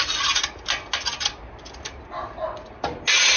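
Sheet-metal kamado vent adaptor plate being worked into the steel channel of a kamado's draft vent frame: a run of light metal clicks and scrapes, then a louder scrape of metal sliding on metal about three seconds in.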